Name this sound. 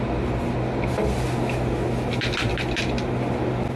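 knife chopping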